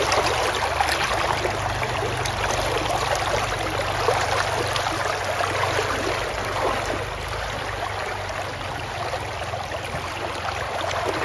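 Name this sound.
water splashing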